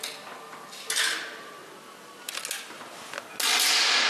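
Sharp crack of a Daystate Red Wolf .177 air rifle shot near the end, its report ringing and fading for about a second in the indoor range. A fainter crack comes about a second in, and a few light clicks follow it.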